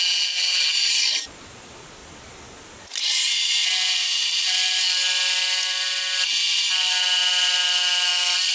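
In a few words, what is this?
milling machine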